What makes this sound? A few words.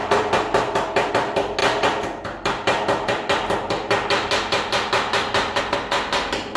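hammer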